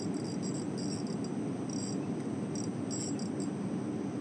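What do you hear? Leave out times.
Steady rush of a river flowing over rocks, with high insect chirring in broken bursts over the first two-thirds.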